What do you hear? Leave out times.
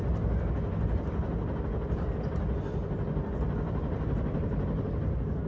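NC Piedmont passenger train coach running at speed, heard from inside the car: a steady low rumble of wheels on the rails and car-body noise.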